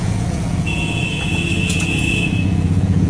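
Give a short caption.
Motor vehicle engine running close by: a steady low rumble throughout.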